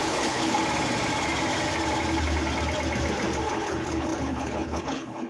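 Small generator engine running, then slowing after being shut off at the manual switch, its pitch sagging and its sound easing. It cuts off abruptly near the end.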